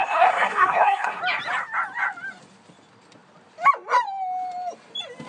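Crated dogs yipping and barking in a rapid jumble for about two and a half seconds. After a short lull, a sharp cry about three and a half seconds in turns into a long whine that slides down in pitch, and a second, lower whine follows near the end.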